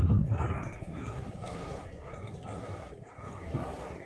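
Footsteps walking steadily on an asphalt path, about two steps a second, with a louder low rumble in the first half second.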